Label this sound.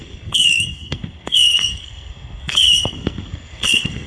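firework battery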